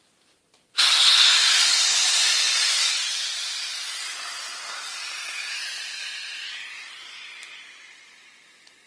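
A 16-gram nitrous oxide cartridge emptying into a plastic trash bag. It starts suddenly as a loud hiss about a second in, then gradually fades over the following seconds as the cartridge runs down.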